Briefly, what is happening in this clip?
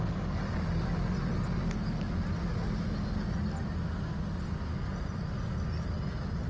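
Tracked armoured vehicles and main battle tanks driving past, a loud, steady deep rumble of engines and tracks.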